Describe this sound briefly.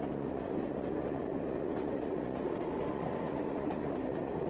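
A Class 55 Deltic diesel locomotive, its twin Napier Deltic two-stroke engines working, approaching and passing close by.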